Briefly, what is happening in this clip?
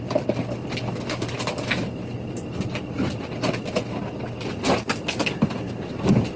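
Scattered knocks, clicks and rustling of bags from someone moving about unseen while putting away groceries.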